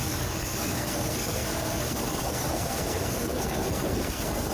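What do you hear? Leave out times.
Motorboat engine running steadily while towing an inflatable tube, with the rush of water from its churning wake.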